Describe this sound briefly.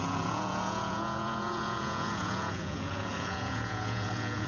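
Engines of several full-size demolition derby pickup trucks revving up and falling off again and again as they drive and ram each other, loud throughout.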